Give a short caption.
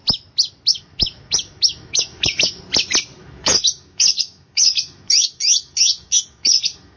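Long-tailed shrike calling.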